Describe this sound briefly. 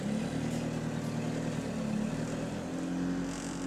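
Bus engine heard from inside the saloon, running with a burst exhaust.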